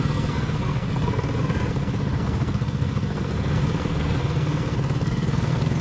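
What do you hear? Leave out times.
Honda CBR motorcycle engine running steadily under way, its pitch rising and falling a little with the throttle.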